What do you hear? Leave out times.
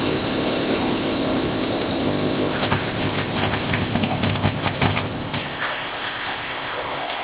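Steady, loud din of towel-mill textile machinery running.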